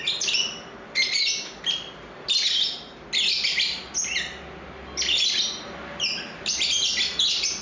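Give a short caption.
Lovebirds chirping.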